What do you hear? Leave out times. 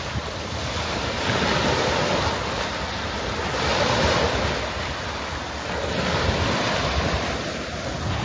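Small waves breaking and washing up over a sandy beach.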